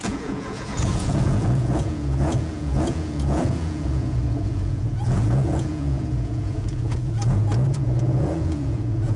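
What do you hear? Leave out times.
Ginetta sports car's engine heard from inside the cabin, running loud and steady at idle and low road speed, with small rises and falls in revs.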